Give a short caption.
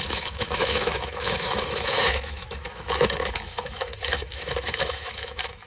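Crinkly packaging being handled as a new wallet is unwrapped.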